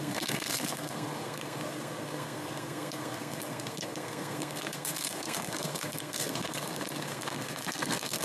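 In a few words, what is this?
plastic sheet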